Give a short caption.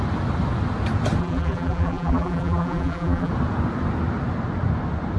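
Steady outdoor background rumble, strongest in the low end.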